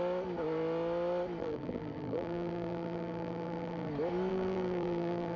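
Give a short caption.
2007 Triumph Street Triple 675 inline-three engine on a Roads Italia aftermarket exhaust with its dB killer fitted, pulling hard under way.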